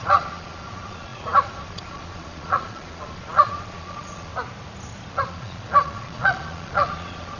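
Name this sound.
goose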